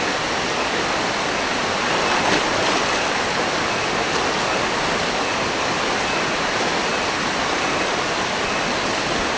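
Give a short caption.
Fast, rain-swollen river rushing over rocks in a steady, even wash of water noise.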